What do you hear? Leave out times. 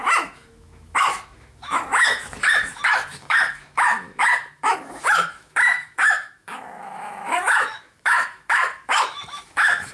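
Small pug-type dog play-barking at a plush toy dog.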